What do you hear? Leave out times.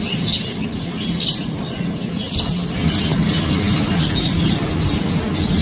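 Budgerigars chirping and chattering: a stream of short, high chirps, fairly faint.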